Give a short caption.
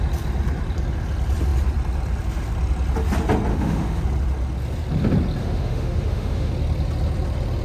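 Fishing boat diesel engines running steadily at idle, a constant low rumble, with occasional knocks and clatter as fish crates are handled.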